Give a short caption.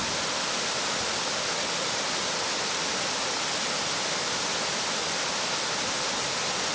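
Waterfall cascading over boulders: a steady, loud rush of falling water, even and unbroken.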